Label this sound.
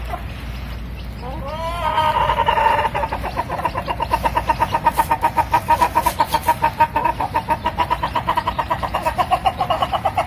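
chicken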